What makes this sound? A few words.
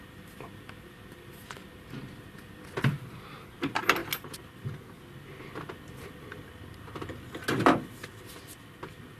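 hammer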